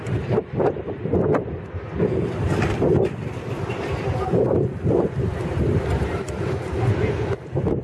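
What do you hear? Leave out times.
Outdoor vehicle noise with low rumble and wind on the microphone, with some voices in the background.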